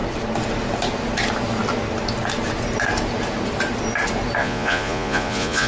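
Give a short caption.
A metal spoon tapping and scraping against the mixer jar and bowl as freshly ground chutney is scooped out.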